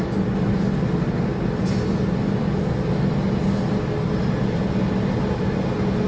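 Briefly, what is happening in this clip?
Steady low mechanical hum of a tower crane's machinery, heard from inside its cab.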